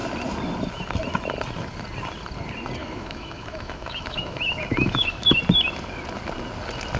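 Soft footsteps on a mown grass track. About three and a half seconds in, a bird chirps a quick run of short high notes.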